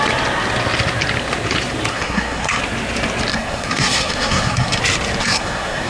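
A small cardboard candy-toy box being opened and handled by hand: a sharp tap right at the start, then scattered light clicks and rustles of the cardboard and the plastic toy inside.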